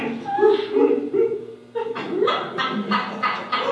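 A man's voice making short animal-like grunts and calls, then, about halfway through, a rapid run of short pulses at about four a second.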